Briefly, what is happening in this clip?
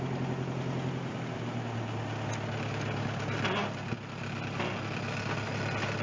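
Tractor engine idling steadily.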